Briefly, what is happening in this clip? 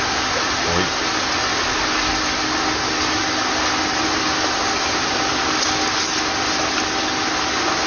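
Water sloshing and splashing as a koi is handled and turned on its side in a shallow tub.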